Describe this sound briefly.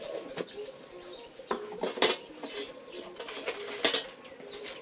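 Clinks and knocks of an enamel bowl, with a spoon against it, as a dry flour, sugar and salt mix is worked by hand.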